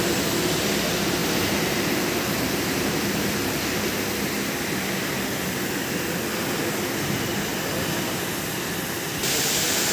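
Steady hissing noise of a CNC profile gas cutting machine's oxy-fuel torch cutting steel plate. The hiss grows brighter and a little louder about nine seconds in.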